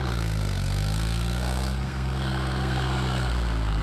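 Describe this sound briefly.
Loud tractor diesel engine running hard under load.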